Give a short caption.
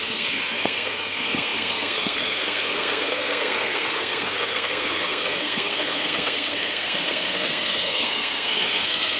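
Coal-fired Accucraft K28 live steam model locomotive running with its train, giving a steady hiss of steam.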